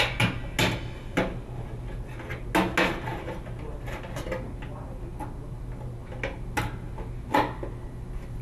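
Light clicks, taps and scraping of a sheet-metal light-receptacle bracket and its wires being pushed into a NuTone bath fan's metal housing. The sharpest clicks come about a half, three and seven and a half seconds in.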